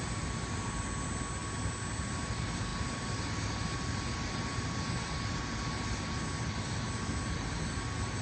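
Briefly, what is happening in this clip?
Portable vacuum running steadily with a high motor whine and rushing air through its brush nozzle, the hiss shifting as the nozzle is worked over a fine wire-mesh filter screen.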